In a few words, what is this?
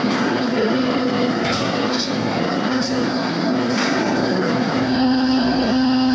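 metal parts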